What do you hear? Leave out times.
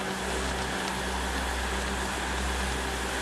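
Quadcopter's electric motors and propellers running steadily, with a steady hum of fixed tones over wind rush, as picked up by the onboard camera. The low rumble dips briefly a few times.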